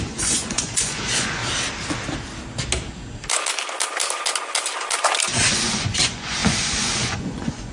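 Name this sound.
nail gun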